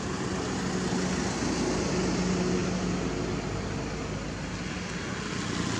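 Steady motor noise with a low hum, swelling a little about one to three seconds in.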